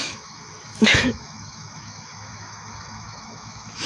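Two short breathy sounds from a person, a soft exhale at the start and a louder, slightly voiced breath about a second in, over a steady faint high chirring of crickets.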